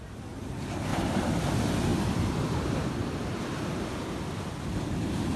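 Sea surf breaking and washing up the beach, the rush of water swelling about half a second in and again near the end.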